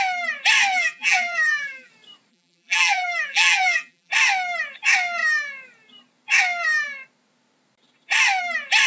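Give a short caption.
Jackal calling: a run of short, high yelps, each falling in pitch, given in quick groups of two to four with brief pauses between.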